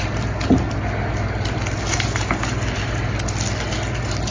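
Garlic cloves being peeled and picked apart by hand: faint papery crinkling and small ticks, with a sharp click at the start and a light knock about half a second in.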